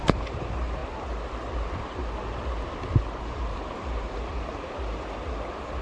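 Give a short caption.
Steady rush of river water flowing over rocks, with a few short sharp clicks.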